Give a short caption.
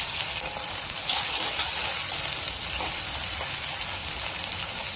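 Sliced onion sizzling as it fries in hot oil in a pan.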